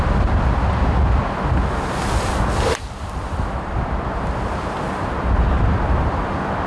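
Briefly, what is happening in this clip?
Wind buffeting the microphone in gusty low rumbles throughout.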